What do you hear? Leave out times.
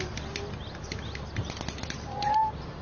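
Hobby side cutters snipping gunpla (Bandai HG RX-78-02 Gundam kit) parts off plastic runners.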